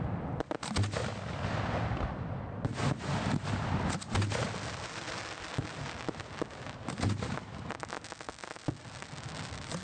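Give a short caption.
Aerial fireworks shells bursting overhead in a rapid, nearly unbroken run of sharp bangs and booms.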